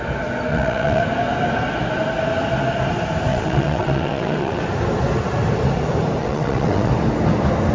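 Electric commuter train running, with a faint motor whine that rises in pitch over a few seconds, as when the train picks up speed.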